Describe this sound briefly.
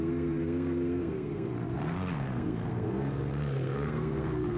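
1996 Honda XR100R's single-cylinder four-stroke engine ridden hard, heard from on the bike, its pitch rising and falling again and again as the throttle is worked.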